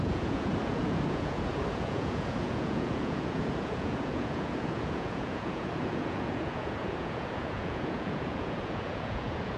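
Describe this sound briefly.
Pacific Ocean surf breaking and washing up a wide sand beach.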